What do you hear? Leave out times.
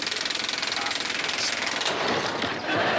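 Electric drill clamped in a bench vise, running at speed with a fast, continuous rattle as it spins the wires it is twisting.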